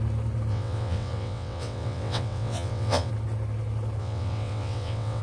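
Pot of eggplant pieces boiling in water, bubbling steadily over a low hum, with a few sharp clicks in the middle. The sound cuts off suddenly near the end.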